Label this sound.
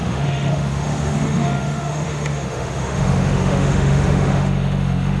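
sports car engine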